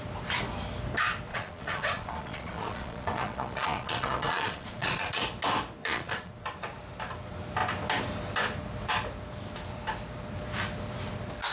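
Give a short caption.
Hand tools and metal parts clicking and clinking at a Honda PCX 125's front wheel hub during a brake disc replacement.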